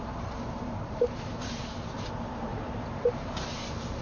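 Steady low rumble and hum of traffic heard inside an electric SUV's cabin while it sits in slow city traffic, broken by short soft tones about a second in and about three seconds in, and by two brief hissy washes.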